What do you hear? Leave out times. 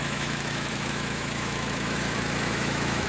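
Tecumseh 8 hp single-cylinder four-stroke snowblower engine idling steadily. It runs without surging now that its clogged carburettor screw has been cleaned with carb cleaner.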